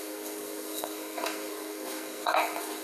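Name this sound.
cling film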